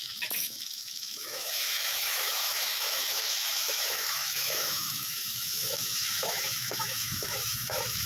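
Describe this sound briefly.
Onion-tomato masala sizzling in a metal kadai while a flat spatula stirs it, with many short repeated scrapes over a steady sizzle.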